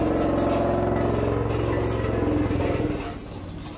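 Road roller's engine running under load, its pitch sagging slightly, then dropping to a lower, quieter note about three seconds in.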